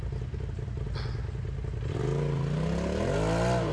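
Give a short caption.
Polaris RZR Turbo side-by-side's engine revving hard in repeated rising and falling bursts as it crawls up a rock ledge, with some clatter of tyres on rock.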